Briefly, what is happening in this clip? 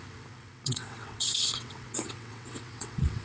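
A person chewing a crunchy fried pork rind spread with pumpkin seed butter: a run of irregular crisp crunches and clicks close to the microphone.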